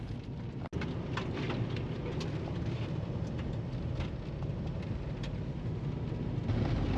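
Steady low rumble of road and engine noise inside a moving car on a snowy road, with scattered light ticks and crackles. The sound drops out briefly about half a second in.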